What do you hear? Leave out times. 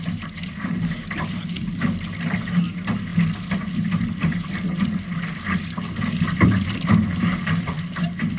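Six-person outrigger canoe under way: paddle blades dipping and pulling through the water stroke after stroke, with water splashing and rushing along the hull.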